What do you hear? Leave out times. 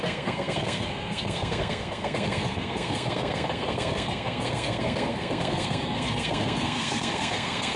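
Passenger coaches of an express train rolling past, their wheels clattering rhythmically over the rail joints.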